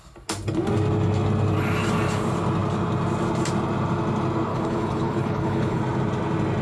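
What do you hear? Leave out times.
Prestinox 680 Auto slide projector switched on.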